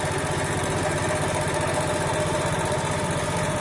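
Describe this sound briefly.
Small single-cylinder petrol engine running steadily as it drives a belt-driven grass chopper, with no grass being fed.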